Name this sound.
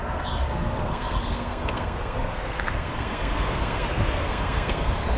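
diesel locomotive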